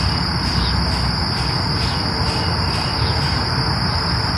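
Insects trilling, a steady high-pitched drone that does not break, over a low background hum.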